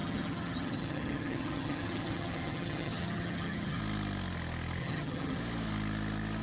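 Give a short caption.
Case 235 compact tractor's diesel engine running steadily under way through brush.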